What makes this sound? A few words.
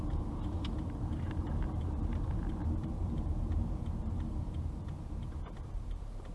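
car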